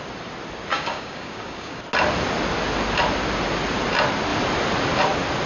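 A clock ticking faintly and steadily, about once a second.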